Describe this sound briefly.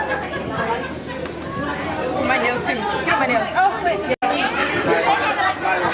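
Several people talking over one another in lively chatter.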